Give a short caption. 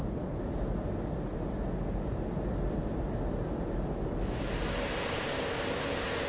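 Steady in-flight noise inside a B-52 bomber's crew compartment: jet engines and rushing air.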